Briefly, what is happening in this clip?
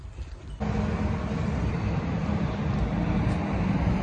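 Wind buffeting a phone microphone beside a road.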